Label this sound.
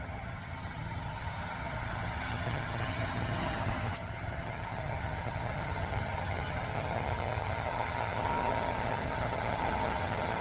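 truck engine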